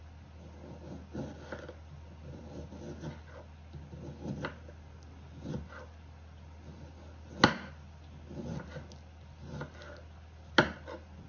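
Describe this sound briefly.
Kitchen knife chopping thin slices of chicken doner on a wooden cutting board: soft slicing and scraping noises, with a few sharp knocks of the blade on the board.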